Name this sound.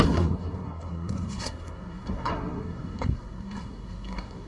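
footsteps and thuds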